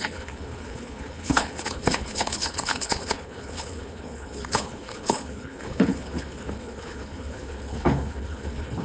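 Kitchen utensils clicking and knocking during food preparation: a quick run of clicks about one and a half seconds in, then a few single knocks, over a steady low hum.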